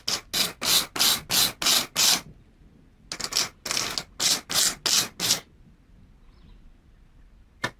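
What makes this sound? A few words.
wire brush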